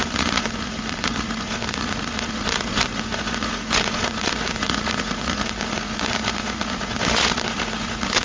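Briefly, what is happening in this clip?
Hexcopter's electric motors and propellers humming steadily in flight.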